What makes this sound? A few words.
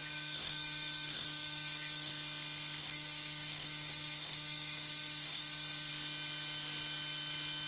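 electrical hum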